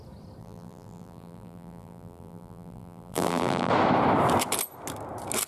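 A single shot from a Type 99 Arisaka rifle in 7.7 Japanese, firing a hand-loaded round, about three seconds in, its report ringing and fading over about a second. It is followed by several quick metallic clacks as the bolt is worked to eject the case and chamber the next round.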